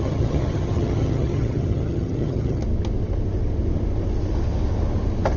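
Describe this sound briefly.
Steady low rumble of wind and sea surf on the shore.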